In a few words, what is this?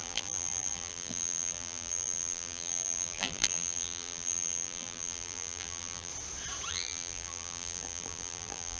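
insect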